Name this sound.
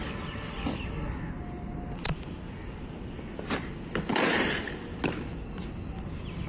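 cricket bat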